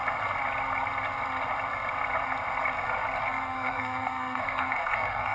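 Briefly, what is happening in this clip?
Radio-controlled model boat's propeller drive motors running with a steady whine and low hum, picked up by the camera on board.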